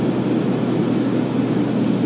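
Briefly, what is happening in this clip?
Steady engine drone and rushing airflow heard inside the cabin of a small airliner in flight, with a constant low hum under it and no change in pitch or level.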